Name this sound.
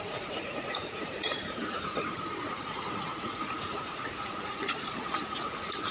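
chewing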